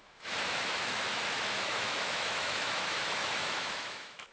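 Rushing water from a canyon creek, a steady, even rush that starts abruptly just under half a second in and fades out near the end.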